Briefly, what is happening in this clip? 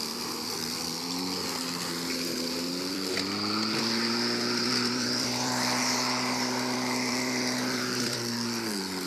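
A Homelite UT13124 20-inch corded electric lawnmower runs, its motor and blade cutting through tall grass.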